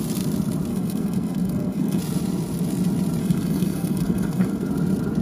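Steady low rumble of a pellet smoker's fire and fan running with the lid open, with a brief sharp click near the end.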